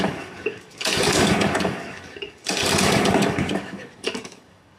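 Honda push mower's small four-stroke engine being pull-started: after the tail of one pull fades, two more hard pulls of the recoil starter, about a second and a half apart, each crank it over briefly before it falls quiet again. The engine does not keep running.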